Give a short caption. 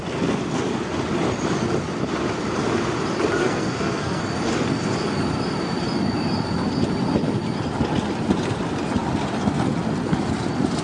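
Low-floor tram running past over street track and points, the wheels clicking over rail joints.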